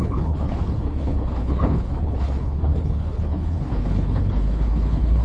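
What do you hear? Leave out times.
Dodge M37 truck's engine pulling under load as the truck drives off-road, heard close from the hood.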